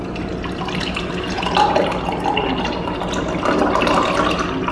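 Juice poured from a carton into a glass, the stream splashing as the glass fills.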